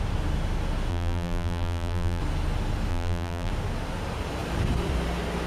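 A 2016 Ford Police Interceptor Utility running, a steady low rumble with one short low thump about five seconds in.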